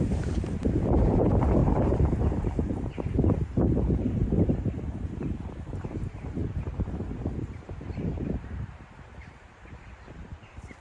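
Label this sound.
wind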